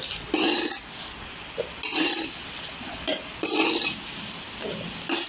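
Metal spoon scraping and stirring fresh red and green chillies around a dry metal pan as they roast, about five separate scraping strokes.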